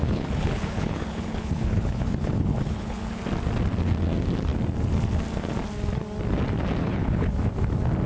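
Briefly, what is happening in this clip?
DJI Phantom 2 quadcopter's electric motors and propellers humming steadily, picked up by the GoPro slung beneath it, with wind buffeting the microphone.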